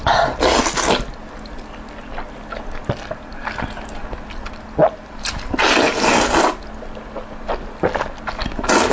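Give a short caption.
Close-miked slurping of noodles from a spicy red sauce: about six long, wet slurps spread through, with chewing and small clicks between them.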